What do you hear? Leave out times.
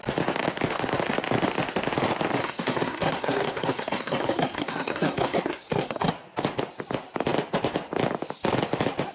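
Strings of Chinese firecrackers going off in a rapid, continuous crackle of bangs.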